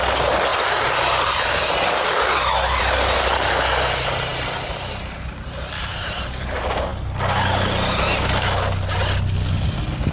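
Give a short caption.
Tamiya DT-03 Neo Fighter electric RC buggy driving over rough concrete bumps: motor and gear whine with tyre noise on concrete, swelling and fading as it speeds up and slows.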